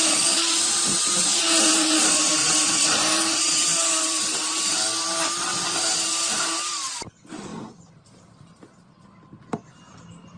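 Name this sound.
angle grinder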